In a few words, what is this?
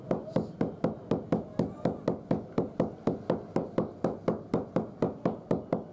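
mallet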